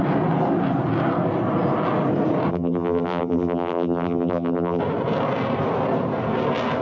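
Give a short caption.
Jet noise from a Eurofighter Typhoon FGR4's two EJ200 turbofan engines as the fighter manoeuvres in a flying display: a loud, steady rushing roar.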